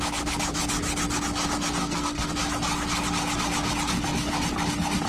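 Paint being rubbed into a leather knife sheath and its stitching: quick, steady rubbing strokes.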